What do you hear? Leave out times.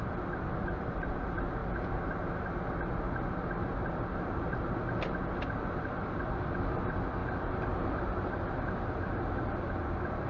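Car cabin noise while driving: a steady road and engine rumble heard from inside the car, with a few brief sharp clicks or knocks.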